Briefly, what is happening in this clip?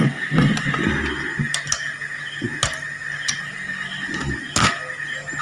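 Small clicks and knocks of hands and tools working on an amplifier circuit board.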